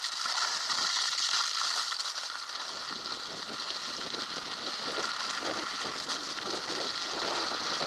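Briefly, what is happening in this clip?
Kona Cindercone mountain bike rolling fast down a wet gravel track: tyres crunching and spraying grit, the frame rattling, with wind rushing over the head-mounted camera's microphone.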